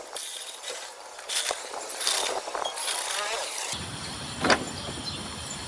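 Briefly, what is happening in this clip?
Handling sounds as an air cooler's fan motor is unbolted from its plastic mount: scattered clicks and a brief squeak of screws and tools.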